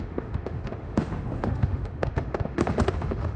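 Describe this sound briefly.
Fireworks display: aerial shells bursting in a rapid, near-continuous string of bangs and crackles over a steady deep rumble.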